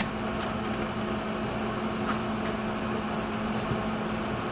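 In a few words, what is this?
welding arc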